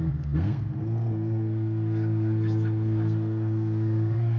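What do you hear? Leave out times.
Fiat Punto 75 ELX's four-cylinder petrol engine running with no mufflers on the exhaust, loud inside the cabin as the car is driven. The revs climb and drop back several times.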